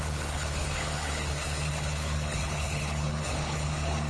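DeWalt cordless oscillating multi-tool with a grout removal blade running steadily, grinding old grout out of a joint between shower wall tiles.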